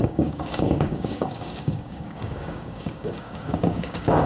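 Cables being pulled out through a recessed in-wall box, knocking and rubbing against the box and drywall in a run of irregular light knocks, with one sharper knock near the end.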